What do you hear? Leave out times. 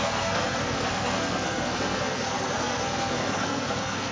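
Diesel engine of a round baler-wrapper running steadily under load, with the baler's feed conveyor and rollers running.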